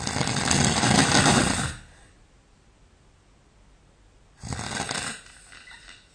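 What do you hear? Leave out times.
A person snoring loudly.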